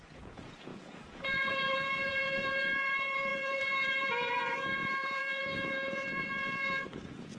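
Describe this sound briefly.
Mountain-bike disc brakes squealing under braking on a snowy descent.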